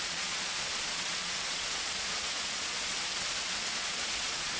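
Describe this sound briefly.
Loud, steady rushing water.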